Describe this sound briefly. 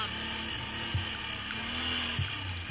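Can-Am Outlander ATV engine running at a steady, low trail speed.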